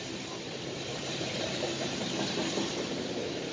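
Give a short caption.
Freight train's covered hopper cars rolling past at track side: a steady rumble of steel wheels on the rails.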